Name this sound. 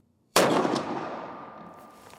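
rifle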